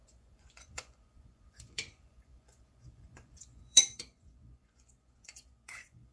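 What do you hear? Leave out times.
Metal teaspoon clinking and scraping against a ceramic plate and an eggshell as soaked rice is scooped into the shell: irregular light taps throughout.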